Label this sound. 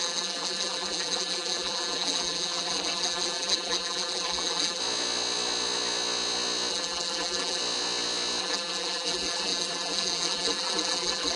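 hum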